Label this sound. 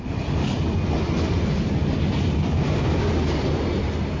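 train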